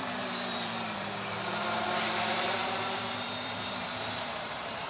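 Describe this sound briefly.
660 Scarab quadcopter's electric motors and propellers buzzing in flight, the pitch wavering up and down as the throttle changes.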